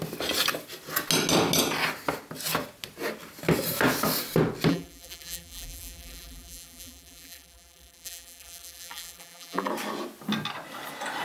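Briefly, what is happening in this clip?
Iron G-clamps knocking and clicking as they are handled and tightened on a glued veneer stack. Later comes a long run of rapid scraping strokes of a hand tool on the wood.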